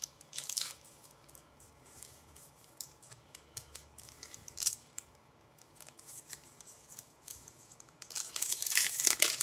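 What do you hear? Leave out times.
Plastic wrapper of a baseball card pack being torn open by hand.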